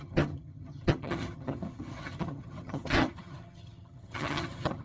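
A series of sharp knocks against a feed trough as leafy silage is tipped out of a plastic tub and goats crowd in at the trough, with a brief rustle of the leaves pouring out near the end.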